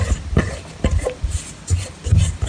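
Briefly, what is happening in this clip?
A spatula scraping and pressing stiff biscuit dough against the side of a bowl, in short, irregular strokes with a few dull knocks, as added flour and sugar are worked in to firm up the dough.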